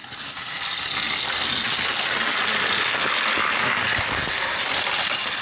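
Motorized Thomas & Friends TrackMaster toy engines running on plastic track and the walking bridge: a steady gear-motor whir that builds over the first couple of seconds, with a few plastic clicks.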